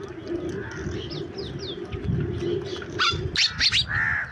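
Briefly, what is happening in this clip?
House sparrows and mynas chirping and calling over and over in short repeated calls.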